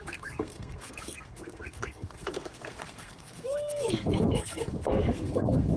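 Domestic ducks in a plastic kiddie pool give short soft calls, then one louder call just before three and a half seconds in. After it come a few loud bursts of splashing water as they bathe.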